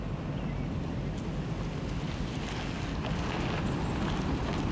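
An SUV driving slowly along a dirt track: steady low engine rumble, with crackling from the tyres on the track growing in the second half.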